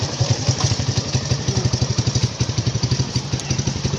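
Motorcycle engine idling, an even, rapid putter.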